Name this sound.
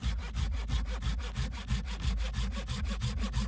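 hand saw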